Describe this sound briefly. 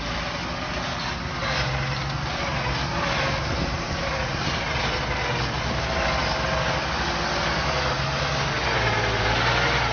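Loaded dump truck's diesel engine running as it moves over rough dirt, its note rising and falling under load.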